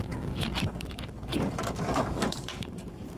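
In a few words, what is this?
handling noise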